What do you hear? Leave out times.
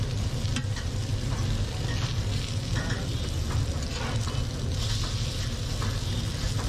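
Shami kababs frying in oil on a large flat iron griddle (tawa), sizzling steadily, while a metal spatula scrapes and taps on the griddle as the kababs are pressed and turned.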